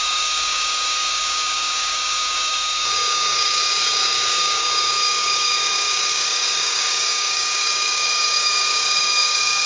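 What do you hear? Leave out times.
Early General Electric 9-inch DC electric motor built for the Bradley GTE kit car, free-running with no load on 12 volts: a steady high whine with the hum of its brushes and bearings.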